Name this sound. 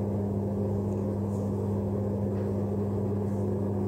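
hum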